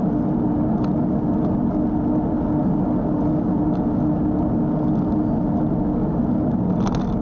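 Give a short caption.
Steady rush of wind buffeting a bicycle-mounted camera's microphone while riding, mixed with the low hum of tyres rolling on asphalt. A few faint ticks sound now and then.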